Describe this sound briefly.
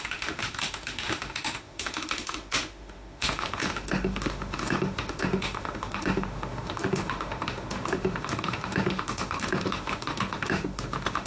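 Typing on a Royal Kludge RK68 65% mechanical keyboard: a fast, irregular patter of key presses. The outer stretches are the modded board, with lubed switches, silicone sound dampening and ABS XDA-profile keycaps.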